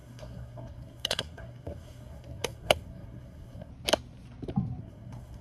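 Handling noise: a scattering of sharp clicks and knocks and a duller thump about three-quarters of the way through, over a steady low hum.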